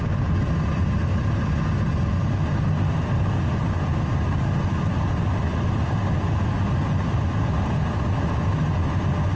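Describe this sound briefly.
Air blower of a homemade drum blast furnace running steadily.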